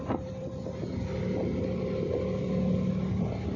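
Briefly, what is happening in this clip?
Wooden boat's engine running steadily, with gusts of wind buffeting the microphone and water rushing along the hull.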